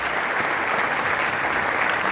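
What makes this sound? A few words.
applause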